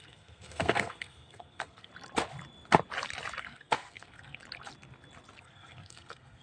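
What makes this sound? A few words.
hoe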